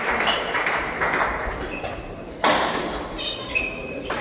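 A badminton racket hits the shuttlecock sharply about two and a half seconds in, followed by short high squeaks of shoes on the sports hall floor and another lighter knock near the end, over a fading murmur of spectators in the echoing hall.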